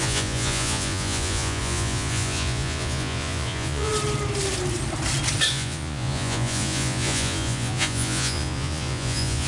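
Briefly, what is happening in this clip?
Busy street-market background: a steady low rumble of traffic.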